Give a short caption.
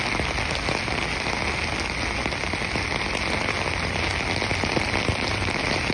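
Steady patter of falling water: a continuous hiss dense with small drop-like ticks, with a steady high band of sound above it.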